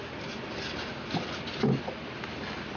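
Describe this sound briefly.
Items being handled on a cabinet shelf: a few knocks.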